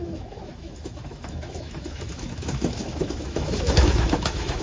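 Homing pigeons cooing in a wooden loft, with a louder low rumble and rustle about four seconds in.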